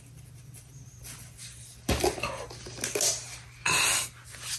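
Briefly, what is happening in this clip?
Thin plastic pot and clear plastic tub being handled: a few short scrapes, crinkles and knocks of plastic.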